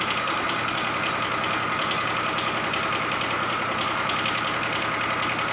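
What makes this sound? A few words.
engine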